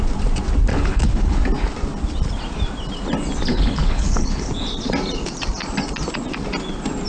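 A carriage pony's hooves clip-clopping at a walk on a dry dirt track, with knocks and rattles from the cart and harness as it goes over bumpy ground, over a steady low rumble. Birds chirp faintly in the middle.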